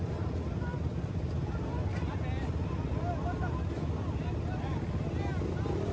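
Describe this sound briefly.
Dirt bike and four-wheeler engines running during a group ride, a heavy, steady low rumble throughout.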